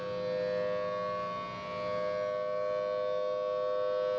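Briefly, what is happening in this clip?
Thunderbolt 1000T civil defense siren sounding a steady tone without rising or falling in pitch.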